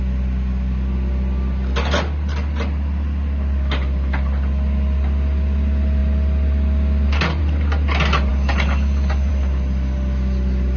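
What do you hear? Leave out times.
JCB 8080 tracked excavator's diesel engine running steadily while the hydraulics move the boom, arm and bucket, the engine note shifting as they work. Scattered sharp metallic clanks come through over it.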